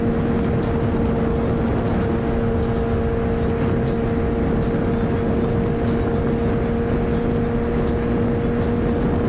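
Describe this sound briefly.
Suzuki Hayabusa's inline-four engine cruising at a steady highway speed.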